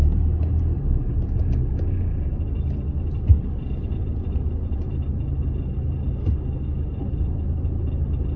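Steady low rumble of vehicle engines in slow traffic, heard from inside a car's cabin while a bus crosses close in front. A single short knock about three seconds in.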